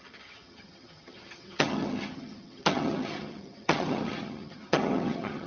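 Four hand strikes landing on a hand-held striking pad, about one a second, each a sharp slap-thud with an echo that dies away in a large hall.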